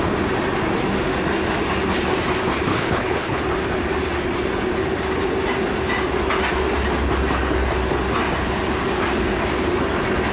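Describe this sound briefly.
Freight train's covered hopper cars rolling past at close range, wheels clacking over the rail joints with a steady hum beneath.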